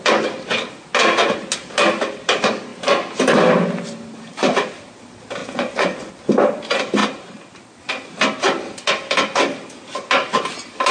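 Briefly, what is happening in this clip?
Aviation tin snips cutting through a sheet-metal quad gutter.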